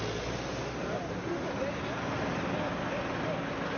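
Heavy diesel engine of farm machinery running steadily at an even speed.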